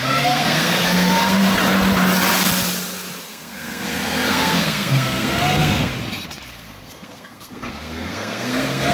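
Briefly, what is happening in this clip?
Supercharged off-road 4x4 engines revving hard, the pitch rising and falling over and over.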